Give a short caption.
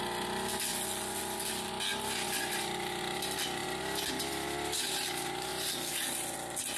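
Backpack brush cutter's petrol engine running at working speed, its pitch wavering up and down as the spinning blade meets grass and weeds. Short crackles sound each time the blade snaps through stems.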